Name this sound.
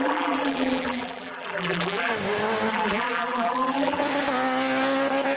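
race car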